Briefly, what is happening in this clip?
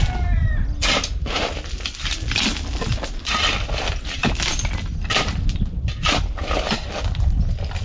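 A long-handled hoe and a rake strike and scrape stony soil, with a quick run of knocks and gravelly scrapes.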